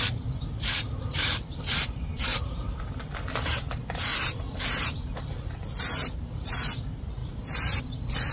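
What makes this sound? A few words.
spray can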